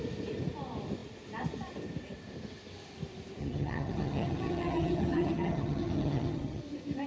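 Nankai 6300-series electric train pulling in and slowing along the platform, its wheels clacking over rail joints under a rumble, with a whine that falls slowly in pitch as it brakes.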